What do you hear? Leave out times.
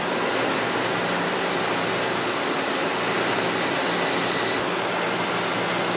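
Hwacheon Hi-TECH 230AL CNC turning center machining SM45C carbon steel, a steady cutting noise that changes abruptly with each new operation. Grooving comes first.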